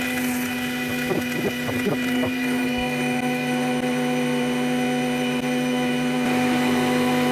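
Havells mixer grinder's motor running steadily at full speed, grinding whole dried turmeric in its steel jar under a load of about 600 watts.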